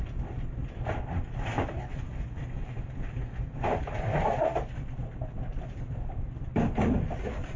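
Handling noise as a light-stand tripod is pulled out of its long box: scattered rustles and knocks, with one sharp, loud knock about six and a half seconds in.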